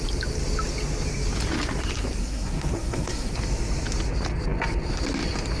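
A hand swishing through shallow water in a tarpaulin-lined tank, with small splashes and drips. One louder splash comes about five seconds in.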